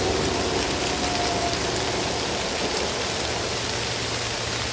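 Rain falling steadily, an even hiss that fades slowly, with a faint low hum underneath.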